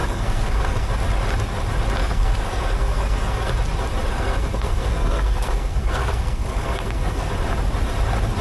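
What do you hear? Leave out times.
A BMW F15 X5 rolling slowly on asphalt, heard from a camera low beside a wheel: steady tyre and wind noise. The owner is trying to capture a rear grinding noise in it that has gone unfixed for about six months.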